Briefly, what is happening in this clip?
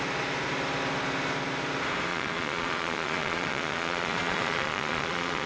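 Steady drone of jet aircraft engines, with many held tones over a noisy rush.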